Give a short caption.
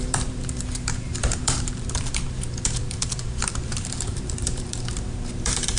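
Typing on a computer keyboard: irregular runs of key clicks while code is entered, over a faint steady low hum.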